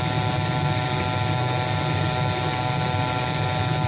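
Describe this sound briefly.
Makita drill running at a steady speed, driving the sun gear of a plastic planetary gear set while the ring gear is held still.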